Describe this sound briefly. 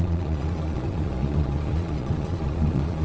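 JR Hokkaido KiHa 40 series diesel railcar's engine idling steadily, an even low drone while the railcar stands still.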